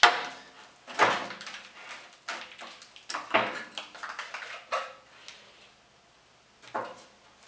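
Rusty steel Jeep CJ7 grille clanking and scraping against the body and frame as it is worked free and lifted off, with a sharp clank about half a second in and irregular knocks after it.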